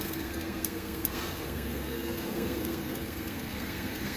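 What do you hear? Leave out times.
Wood cooking fire crackling a few times, with single sharp clicks, over a steady low rumble.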